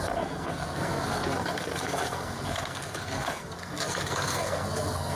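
Caterpillar 336 hydraulic excavator's diesel engine running under a dense crunching and splintering of wood as its bucket tears into a wooden house roof and wall.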